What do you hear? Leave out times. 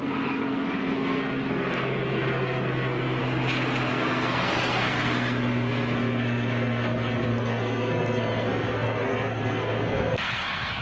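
Twin-engine ATR 72 turboprop climbing out overhead, its propellers making a steady droning tone that sinks slightly in pitch as it moves away.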